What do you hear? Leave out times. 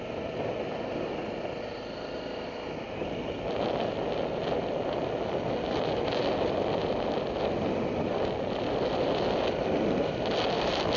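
Honda CRF250 dirt bike riding slowly.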